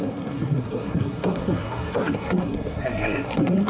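Sound aboard a fishing boat on open water: wind on the microphone and water noise, with irregular knocks and splashes.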